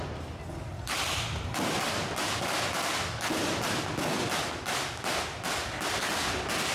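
Blank gunfire in a staged street battle: an irregular series of sharp shots, about two a second, each followed by a short echo.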